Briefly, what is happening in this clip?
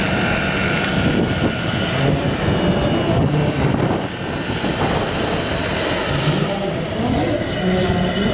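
Vario Schweizer 300C scale model helicopter with an electric Kontronik motor in flight: a steady drone from its rotors and motor under a haze of wind noise.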